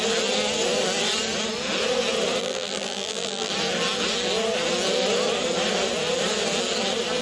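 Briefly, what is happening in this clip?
A pack of motocross bikes racing, many engines revving up and down at once, their pitches rising and falling and overlapping as the riders accelerate and jump.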